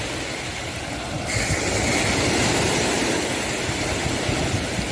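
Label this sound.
ocean waves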